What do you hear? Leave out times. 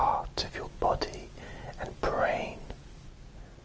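Whispered speech in short phrases with brief pauses between them.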